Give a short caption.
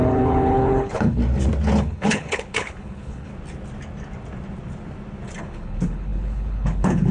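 Truck-mounted loader crane's hydraulics running with a steady whine, with the pitch shifting slightly.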